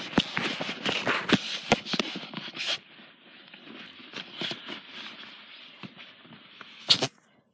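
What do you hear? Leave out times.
Handling noise as the microphone is rubbed and paperback books are shifted about.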